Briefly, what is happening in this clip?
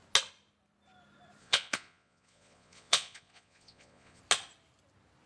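Repeated heavy blows driving a splitting wedge into an almond log to split it.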